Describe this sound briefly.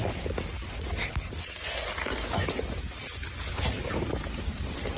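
A hand digging and groping in the wet mud of an eel burrow, with scattered short clicks and knocks.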